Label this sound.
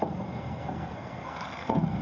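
diving board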